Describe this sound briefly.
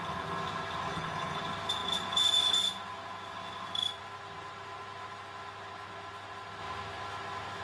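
Small metal lathe running, its headstock gears and motor whining steadily while it turns a metal pin, with brief shrill squeals from the cutting tool.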